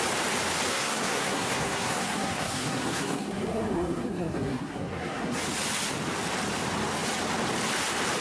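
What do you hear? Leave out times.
Glass-bottom tour boat under way on choppy sea: a steady engine hum under wind buffeting the microphone and water rushing past the hull.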